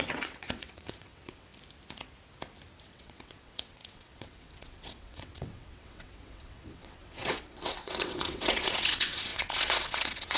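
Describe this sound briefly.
Crinkling and tearing of thin plastic wrappers being peeled off pieces of soft modelling clay, in several bouts with quiet gaps between.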